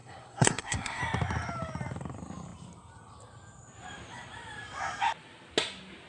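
A rooster crowing in the background: one drawn-out call that falls in pitch toward its end. A few sharp clicks come just before it, about half a second in.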